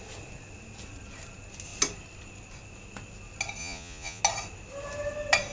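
A spatula clicking and scraping faintly against a frying pan as a thin crepe is rolled up. There are a few separate clicks, the sharpest about one and a half seconds in and two more near the end.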